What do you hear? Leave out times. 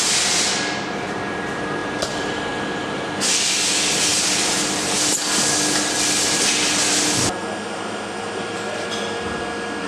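BK 60 orbital riveting unit cycling.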